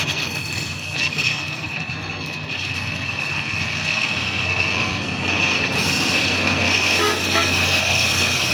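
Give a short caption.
Gas cutting torch hissing as its flame cuts into a truck wheel hub's check nut.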